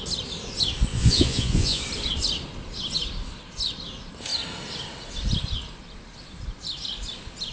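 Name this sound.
thunder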